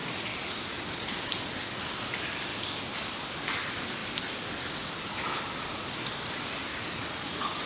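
Water dripping in a cave: scattered drops plink at irregular intervals over a steady hiss, with one sharp drip about halfway through.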